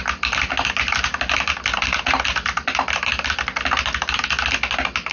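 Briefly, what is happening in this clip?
Continuous fast typing on an Anne Pro 2 mechanical keyboard fitted with Krytox-lubed Glorious Panda tactile switches and felt and Thinsulate foam dampening inside the case. The key presses run as a dense stream of clicks.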